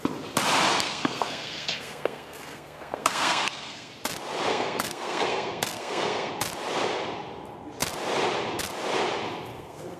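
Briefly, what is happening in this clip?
Semi-automatic rifle shots fired by a practical-shooting competitor.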